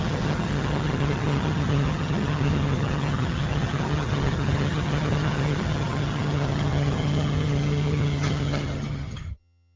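Tractor engine running steadily. About five and a half seconds in its deep low rumble drops away and the note carries on lighter, then the sound fades out quickly near the end.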